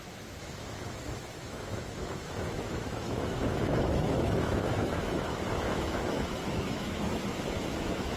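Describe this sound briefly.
Diesel-hauled passenger train crossing a steel truss railway bridge.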